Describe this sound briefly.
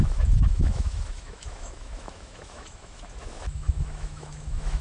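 Loud, irregular low rumbling bursts from a camera carried by someone walking through a grassy field: wind buffeting the microphone, mixed with footsteps and the brush of grass.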